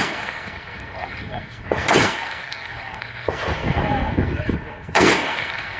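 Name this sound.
rifle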